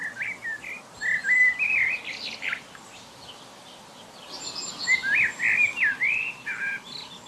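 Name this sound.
songbird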